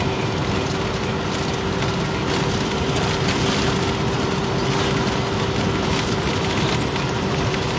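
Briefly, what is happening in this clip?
Inside a Toyota car at about 160 km/h: a steady roar of wind, tyre and engine noise with one steady droning tone through it.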